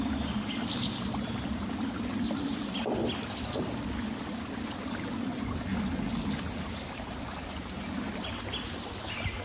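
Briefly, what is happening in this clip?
Birds chirping in short, falling calls scattered throughout, over a steady low rushing like running water.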